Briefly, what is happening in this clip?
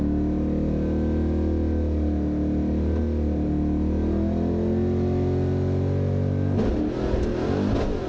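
Fox-body Mustang 5.0 V8 with open exhaust dumped behind the door, heard from inside the stripped cabin during a drag-strip pass. Revs climb off the launch, and the pull breaks and picks up again a few times as the manual gearbox is shifted.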